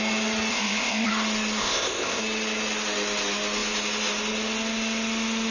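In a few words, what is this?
electric motor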